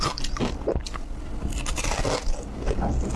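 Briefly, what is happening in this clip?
Ice coated in matcha powder crunching and cracking as it is bitten and chewed, in dense, irregular crunches held close to the microphone.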